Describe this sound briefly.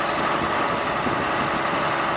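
1981 John Deere 4640 tractor's six-cylinder turbo diesel engine running steadily at idle.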